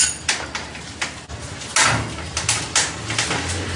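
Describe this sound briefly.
Sharp metal clinks and knocks of a spanner and steel lathe fittings.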